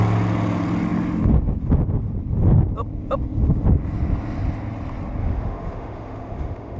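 Just Aircraft SuperSTOL's engine and propeller running close by as it taxis, a steady drone. About one and a half seconds in it changes abruptly to wind buffeting the microphone, with a fainter steady engine hum from the plane taking off in the distance.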